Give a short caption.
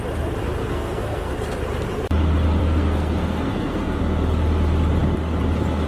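Engines of military pickup trucks running.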